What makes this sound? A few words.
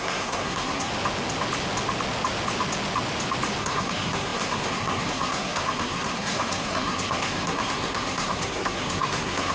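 model airplane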